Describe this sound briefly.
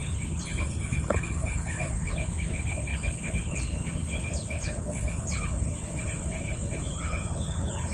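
Evening outdoor ambience: several birds chirping and calling in short, scattered notes over a steady high-pitched insect drone, with a low background hum underneath.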